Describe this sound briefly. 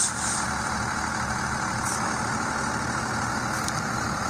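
Mercedes MBE900 6.4-litre inline-six diesel of a 2002 Freightliner FL80 dump truck idling steadily.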